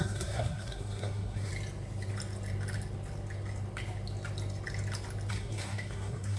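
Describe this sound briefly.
Wooden spatula scraping and pressing thick juice pulp through a wire-mesh sieve, with juice dripping into a glass jug: many small irregular clicks and scrapes over a steady low hum.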